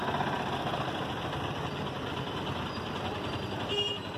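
Auto-rickshaw engine running close by amid steady street traffic noise, with a short high tone about four seconds in.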